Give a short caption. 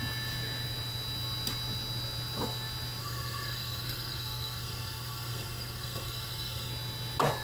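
Malectrics Arduino spot welder firing weld pulses through handheld probes into nickel strip on cylindrical battery cells.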